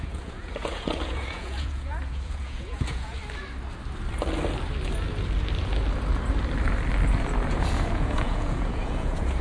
Lohmühlenplatz, Skater
Sat., 30.08.2008, 17:15
children, parents, kids skating
Berlin, 30 August 2008, 17:15